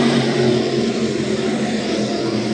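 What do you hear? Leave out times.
A pack of dirt late model race cars running flat out around a dirt oval, their V8 engines blending into one loud, continuous sound.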